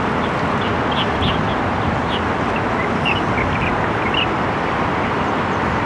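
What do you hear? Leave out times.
Steady outdoor background noise from the river bank, with many short, high bird chirps scattered through it.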